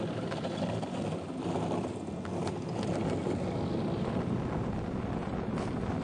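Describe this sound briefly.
Class III ice yacht's steel runners running over lake ice at speed: a steady low rushing noise.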